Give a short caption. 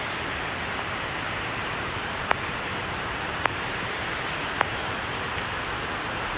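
Heavy rain falling steadily on garden plants and paving, an even hiss. A few sharp knocks close to the microphone cut through it.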